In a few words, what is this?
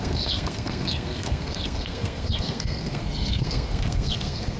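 horse hooves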